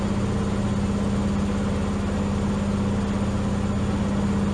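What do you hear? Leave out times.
Miele Supertronic W5000 front-loading washing machine spinning.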